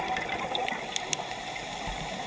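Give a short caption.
Underwater sound picked up by a dive camera.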